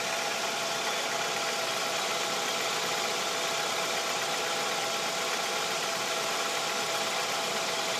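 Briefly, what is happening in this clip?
Car petrol engine idling steadily while warm, with a persistent knock that the owner hears only when the engine is hot and at idle and has not been able to trace.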